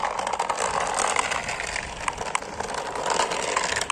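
Remote-control toy car driving over rough concrete: its small electric motor and plastic gears whirring, with scattered clicks, cutting out for a moment near the end.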